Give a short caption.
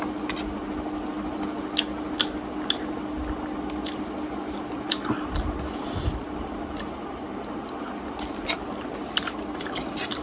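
Close-up eating sounds: chewing and mouth smacks, with fingers squishing and mixing rice on a plate, over a steady low hum.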